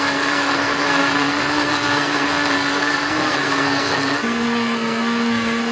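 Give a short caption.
Electric countertop blender puréeing chunks of mango. The motor starts abruptly and runs steadily.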